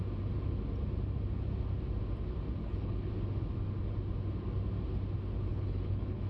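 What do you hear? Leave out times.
Steady low rumble of a car driving at highway speed, heard inside the cabin: road and tyre noise with the engine, and a few faint ticks.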